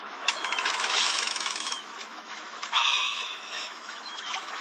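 Big-game fishing reel ratcheting in a fast run of clicks as line runs through it, then again more briefly about three seconds in.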